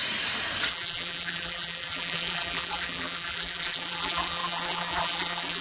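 Water running from a tap into a sink while a face is rinsed under it. The sound is steady, with small changes in level, and cuts off suddenly near the end.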